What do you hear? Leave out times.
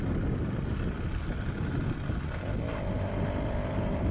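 80cc two-stroke motorized-bicycle engine running under way, mixed with wind noise on the microphone.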